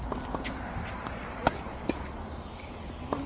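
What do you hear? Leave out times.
Tennis rally on a hard court.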